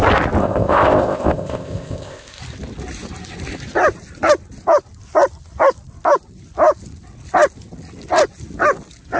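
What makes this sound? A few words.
dog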